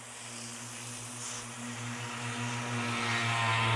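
Garden hose spray nozzle hissing onto the soil and seedlings of a raised bed, the spray growing louder toward the end. Under it runs a steady low mechanical hum.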